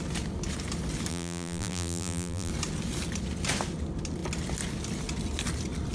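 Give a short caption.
Pepper plant leaves rustling and crackling as a hand pushes through them, with scattered sharp clicks over a steady low rumble.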